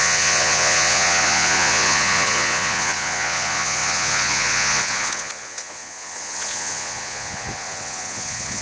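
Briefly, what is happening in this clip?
Gaui R5 radio-controlled helicopter's electric motor and rotor whine, growing louder as it flies in close and lands.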